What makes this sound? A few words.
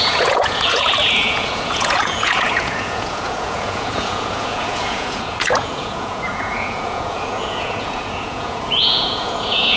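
water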